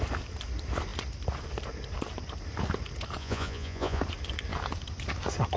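Footsteps on a dry dirt trail strewn with fallen leaves: an irregular run of soft crunches and clicks over a low steady rumble.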